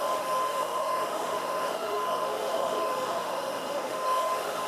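Corded electric leaf blower running steadily: a constant whine over the rush of air.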